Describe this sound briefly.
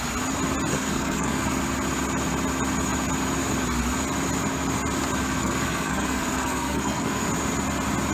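Case 580SM backhoe's 95 hp Cummins diesel running steadily while the backhoe digs.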